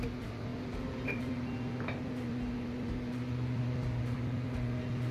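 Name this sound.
appliance hum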